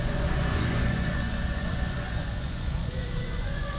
宋屋公園, Pingzhen Dist. - Next to the park
Next to the park, Cicada cry, birds sound, traffic sound, Selling vegetables and women
Pingzhen District, Taoyuan City, Taiwan, 28 July, 08:11